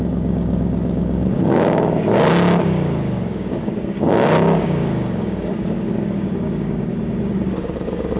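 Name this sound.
car engine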